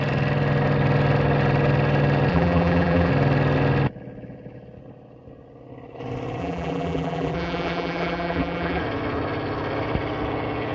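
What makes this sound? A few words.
model steam engine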